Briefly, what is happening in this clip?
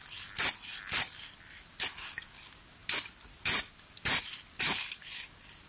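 Spray can of white paint hissing in many short bursts.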